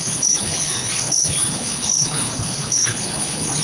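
Insects chirping in the surrounding vegetation: a steady high-pitched buzz with a sharper pulse repeating about once a second.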